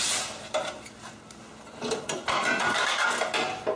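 Rusty sheet-metal engine cover being worked off a Briggs & Stratton small engine: a scrape as it starts to move, a single click, then a quick run of metal clanks and rattles over the last two seconds as it comes free.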